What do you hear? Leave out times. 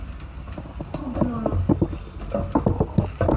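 Metal ladle stirring and scraping chopped garlic frying in oil in an aluminium pot.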